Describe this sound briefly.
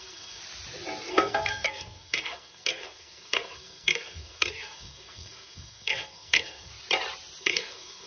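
Cured pork, lettuce stem and corn sizzling in lard in a hot iron wok, with a metal spatula scraping and knocking against the pan as it stir-fries them.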